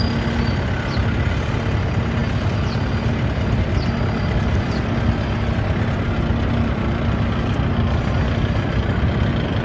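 A heavy engine running steadily: a low rumble with a steady hum over it, unchanging throughout.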